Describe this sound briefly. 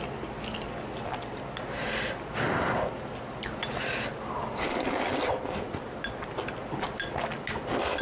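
Close-miked chewing of soft noodles and chicken.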